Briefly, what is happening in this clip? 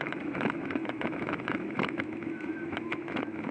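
Steady motor hum from a small wheeled vehicle moving across tiles, with frequent irregular clacks and knocks as it rolls.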